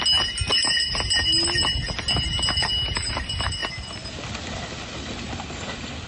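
Horse-drawn wooden cart with two horses passing close: hooves clopping and the cart and harness chains clattering in a run of sharp knocks, with a high steady ringing over them. About halfway through the clatter gives way to a quieter, even rumble as the cart moves off.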